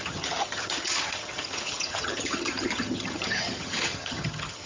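Vinegar poured from a small cup through a plastic funnel into a bottle of baking soda: a faint trickle with a few light clicks.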